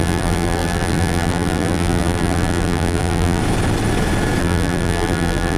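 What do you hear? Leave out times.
Helicopter engine and rotor noise heard from inside the cabin in flight: a loud, steady drone with a thin steady whine running through it.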